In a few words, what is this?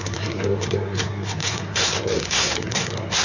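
plastic bag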